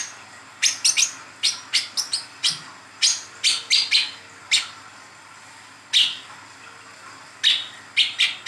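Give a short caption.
Juvenile brown-throated sunbird (wiceh trotol) giving sharp, high twittering calls in quick irregular bursts.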